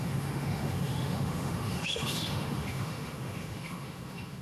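Outdoor ambience of birds chirping: scattered short, falling calls over a steady low hum. A brief sharp noise comes about two seconds in, and the whole sound fades down towards the end.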